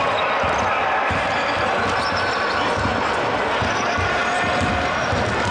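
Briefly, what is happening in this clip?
Basketball bouncing on a hardwood court amid players' voices echoing around a large hall.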